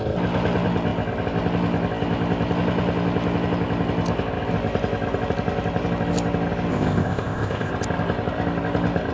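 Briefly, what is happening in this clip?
Paramotor engine idling steadily, its pitch and level holding even.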